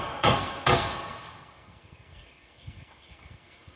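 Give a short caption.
Hammer blows driving shims behind a door jamb to push the frame over.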